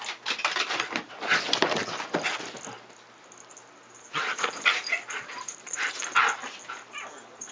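Siberian husky vocalizing in play, short bursts of noise in two bouts with a quieter lull of about a second and a half in the middle.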